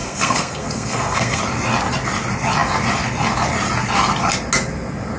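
A spoon stirring thick chana dal payasam in a stainless steel pot: soft, faint scraping and swishing, with a few light clicks of the spoon against the pot, two of them close together near the end.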